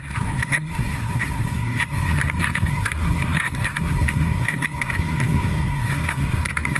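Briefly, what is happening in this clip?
The Yanmar 370 hp V8 diesel of an XO 270 RS powerboat running at speed, with water rushing past the hull.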